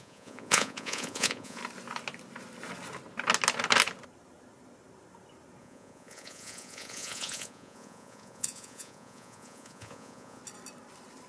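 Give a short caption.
Kitchen handling sounds: clinks, knocks and rustles of utensils against dishes and a glass mixing bowl.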